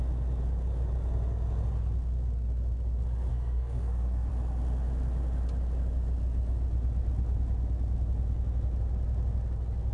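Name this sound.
semi truck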